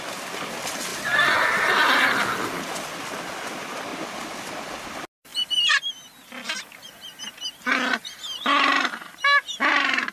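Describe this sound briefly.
Horses galloping.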